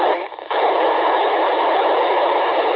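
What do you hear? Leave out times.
Steady hiss from an FM radio receiver tuned to the SO-50 amateur satellite's downlink.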